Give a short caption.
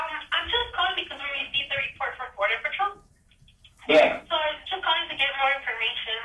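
Recorded emergency phone call playing back: voices over a telephone line with a thin, narrow phone sound, in three stretches of talk with short pauses between.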